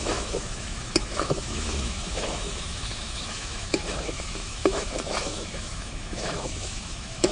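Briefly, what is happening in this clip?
Pork and onions frying in a steel kadai: a quiet, steady sizzle, with the spatula scraping and clicking against the pan every so often as the meat is stirred.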